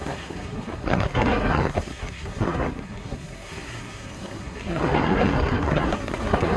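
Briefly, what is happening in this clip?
Wind rushing over an action camera's microphone during a downhill ski run, mixed with the hiss of skis on packed snow.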